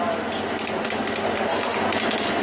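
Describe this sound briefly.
Knife cutting a skipjack tuna on a plastic cutting board: a run of small clicks and scrapes as the blade works along the fish's bones, in two clusters, over steady background noise.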